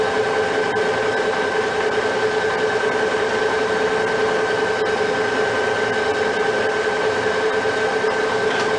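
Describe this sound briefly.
Metal lathe running with its chuck spinning a round steel workpiece: a steady whine from the machine.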